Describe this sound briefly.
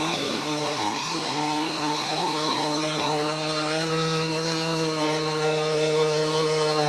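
A 60 cc two-stroke chainsaw with a 28-inch bar idles with a couple of quick throttle blips.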